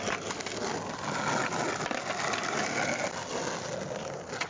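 Skateboard wheels rolling on rough asphalt: a steady rolling noise, with a few sharp clacks of the board.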